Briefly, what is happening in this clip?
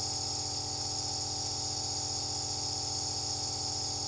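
Compressor nebulizer running steadily: a low motor hum under a high hiss of air and medicine mist through the mask.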